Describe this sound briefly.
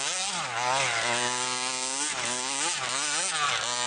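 Small 27cc two-stroke gas engine of a large-scale RC truck revving up and down over and over, with a buzzy, chainsaw-like note as the paddle tires churn through snow.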